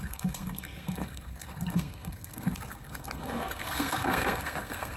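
A small plastic sluice box knocking and clunking as it is handled over a plastic pail, then water splashing about four seconds in as the sluice is rinsed out into a bucket of water to wash out its concentrates at cleanup.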